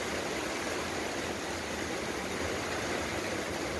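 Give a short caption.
Heavy rain pouring steadily onto a tiled courtyard and leafy plants, a dense even hiss.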